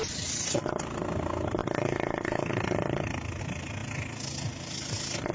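A TV-static transition effect, a hiss with a steady beep, for about half a second. Then an idling engine whose exhaust blows out through a length of rubber tube pulled over the tailpipe, giving a rapid pulsing with louder surges.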